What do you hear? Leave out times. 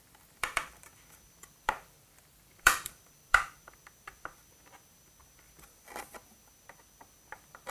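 Hex driver tightening small screws in a 3D printer's acrylic frame: irregular light clicks, taps and scrapes of the tool and the parts being handled, with a few sharper knocks.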